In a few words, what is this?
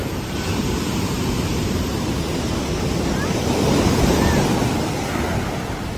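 ocean waves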